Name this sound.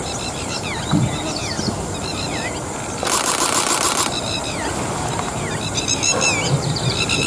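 camera shutter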